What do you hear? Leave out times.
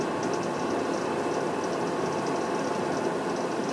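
Machinery of the Arzviller inclined plane's boat caisson lifting the caisson's end gate.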